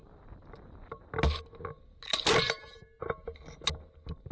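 Shotgun blasts at ducks flying overhead: two loud shots about a second apart, followed by a few fainter clicks and pops.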